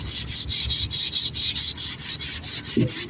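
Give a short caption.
Hand sanding of body filler on a car bonnet: abrasive paper rubbed over the putty in quick, even back-and-forth strokes, a dry rasping hiss.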